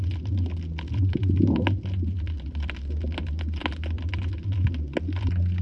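Underwater sound through a GoPro's waterproof housing: a low, muffled rumble with many scattered sharp clicks and crackles.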